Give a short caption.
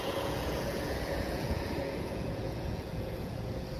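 Ambulance, fire engine and pickup truck driving slowly past one after another.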